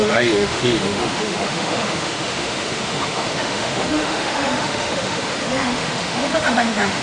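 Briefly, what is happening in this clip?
Public walkway ambience.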